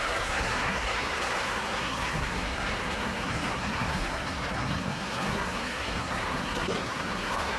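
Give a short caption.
Chicken in spicy red sauce cooking on a cauldron-lid griddle.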